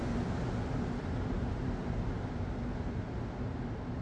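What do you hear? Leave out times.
Rubber-tyred Montreal Metro Blue Line train pulling out of the station.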